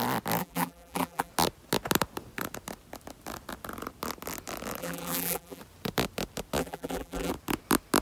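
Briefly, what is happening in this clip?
Close-up ASMR scratching and rubbing right at the microphone: quick, irregular strokes in clusters.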